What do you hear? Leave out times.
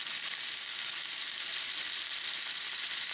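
Beef tenderloin steak sizzling steadily as it sears in a hot skillet, the sizzle jumping up as the steak is laid into the pan.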